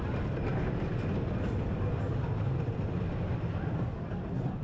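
Gravity Group Timberliner train of a wooden roller coaster rolling along the track into the station, its wheels making a steady low rumble that eases a little near the end.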